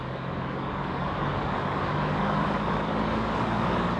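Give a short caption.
Heavy diesel truck engines driving past one after another.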